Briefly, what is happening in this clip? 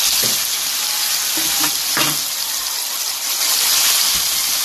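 Beef burger patties sizzling on a hot ridged grill pan, a steady high hiss.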